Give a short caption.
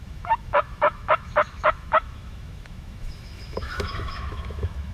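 Turkey yelping.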